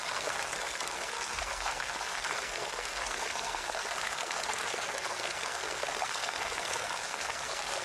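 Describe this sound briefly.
River water flowing steadily, an even rushing sound.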